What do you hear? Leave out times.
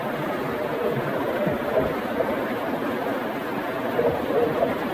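Axial SCX6 Honcho RC crawler working over rocks in a shallow creek: the small electric motor and drivetrain whir over the steady rush of flowing water.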